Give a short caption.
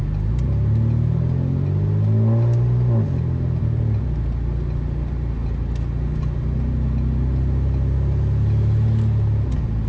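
Straight-piped, catless exhaust of a 2015 Ford Taurus Limited on the move, heard from the car.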